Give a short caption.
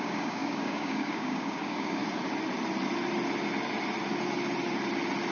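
JCB backhoe loader's diesel engine running steadily at an even pitch while it pulls on a cable to free a crane stuck in the mud.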